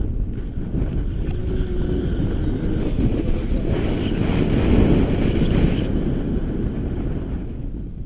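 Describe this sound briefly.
Wind buffeting the camera microphone during a tandem paraglider flight.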